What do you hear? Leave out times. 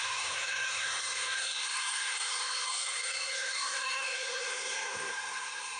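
A Makita trim router runs at a steady high whine while its bit carves decorative grooves into wood, with a cutting hiss under the tone.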